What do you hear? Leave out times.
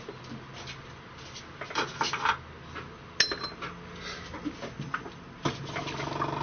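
Metal parts and tools clinking and knocking while a suspension arm and bushing are set up in a press.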